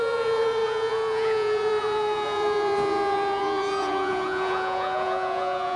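Several fire truck sirens sounding at once. One long siren tone sinks slowly in pitch throughout, while other sirens wail up and down over it.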